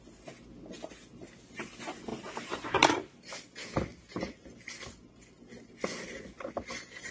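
Handling noises from food prep: gloved hands rustling through rice in a plastic tub, a sharp knock a little over two and a half seconds in as a cutting board is lifted, then a knife scraping chopped pieces off the board into the tub.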